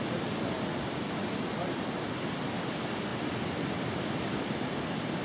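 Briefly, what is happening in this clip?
Sea surf: a steady, even rushing wash with no distinct events.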